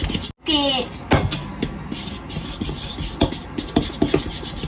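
A spoon stirring cake batter in a mixing bowl, with many small irregular clicks and taps of the spoon against the bowl. There is a sharp, loud knock about a second in, and a brief vocal sound just before it.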